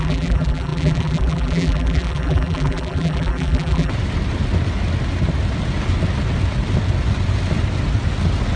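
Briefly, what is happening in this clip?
Car driving on a flooded street, heard from inside the cabin: a steady low rumble of engine and road with a steady hiss over it.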